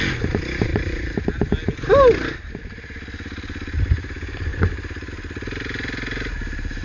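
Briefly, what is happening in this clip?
KTM 450 XC-F single-cylinder four-stroke dirt bike engine working hard up a rocky climb, revving up and dropping off with the throttle, with rocks clattering and knocking under the bike.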